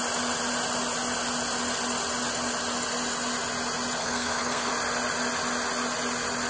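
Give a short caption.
Spindle of a CNC Bridgeport-type knee mill running as an end mill takes a light finishing cut around the edge of an aluminium plate part, with flood coolant spraying on the cutter. A steady whir and hiss with a constant hum underneath.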